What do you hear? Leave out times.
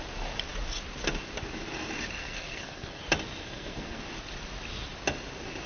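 A small boat being paddled across a pond.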